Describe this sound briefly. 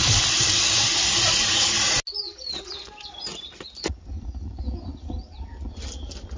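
Kitchen knife cutting through a raw peeled sweet potato onto a plastic cutting board.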